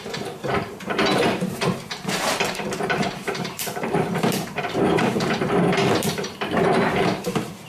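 Rubber hose being pushed and worked onto a barbed fitting on a sprayer: irregular rubbing, rustling and small clicks and knocks of parts being handled.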